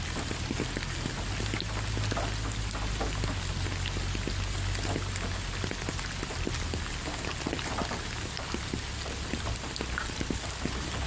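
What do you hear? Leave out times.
Steady rain falling, with many individual drops heard as sharp ticks over an even hiss and a few louder drops among them.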